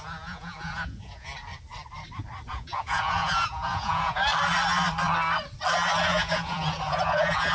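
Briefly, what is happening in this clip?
A flock of domestic geese honking in a dense, overlapping chorus.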